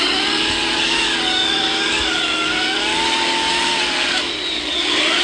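Radio-controlled scale truck driving through sand: a steady mechanical whine made of several tones whose pitch wavers up and down with the throttle, easing off about four and a half seconds in.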